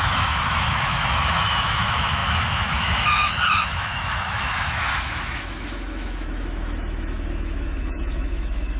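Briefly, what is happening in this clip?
Boeing 747 jet airliner landing: a loud jet roar.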